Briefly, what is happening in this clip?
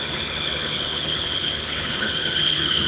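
Kubota M6040SU tractor's diesel engine running steadily as it pulls a rotary tiller through wet mud, with a high whine above the engine note, growing steadily louder as it comes closer.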